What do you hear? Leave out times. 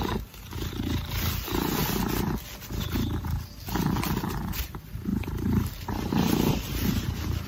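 Maine Coon cat purring close up while being cuddled.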